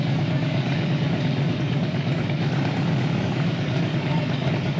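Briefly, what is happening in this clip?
A group of Harley-Davidson V-twin motorcycles running at low speed, a steady low engine sound.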